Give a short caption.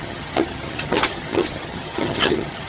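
A few light, scattered clicks and knocks of objects being handled, over a faint steady background hiss.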